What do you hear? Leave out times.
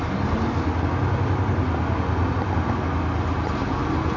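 Inside a moving London bus: the engine runs steadily over road and tyre noise.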